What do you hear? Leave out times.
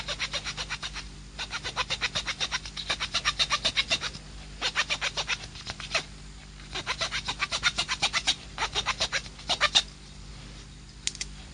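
Wooden pencil being sawn with the saw-toothed spine of an AKM bayonet knife.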